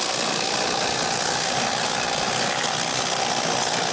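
Electric fillet knife running steadily with a constant hum and a buzz from its reciprocating blades as they cut a fillet from a large crappie.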